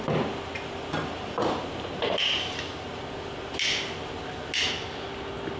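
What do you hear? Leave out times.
A knife and kitchen scissors clicking and knocking on a wooden cutting board while carving a roast chicken.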